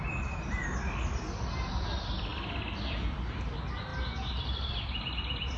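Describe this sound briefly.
Several songbirds singing and calling in the trees, short high chirps and a few rapid trills scattered throughout, over a steady low outdoor rumble.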